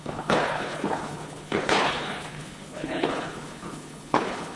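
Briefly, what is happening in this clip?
Padel rally.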